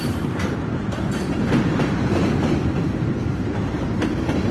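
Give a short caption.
A freight train of autorack cars, covered hoppers and tank cars rolling steadily past, a continuous rumble with wheels clicking over the rail joints.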